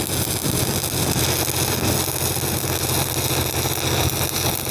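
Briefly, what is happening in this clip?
Shielded metal arc (stick) welding with a 7018 low-hydrogen rod, the arc crackling steadily as the fillet pass is run. A steady engine hum from the welding machine runs underneath.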